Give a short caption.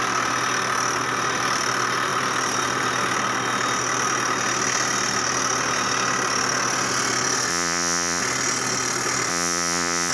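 Crawler rock drill rig boring into rock: its engine running steadily under load and the drill hammering without a break as flushing air blows rock dust out of the hole.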